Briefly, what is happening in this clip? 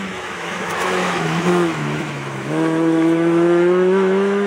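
Peugeot 106 hatchback race car's four-cylinder engine revving hard through a cone slalom, its pitch climbing and dropping again and again as it accelerates and lifts.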